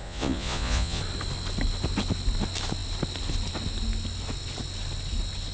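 Footsteps of a person running over grass and dirt: a string of irregular soft impacts, with a faint steady high-pitched whine behind them.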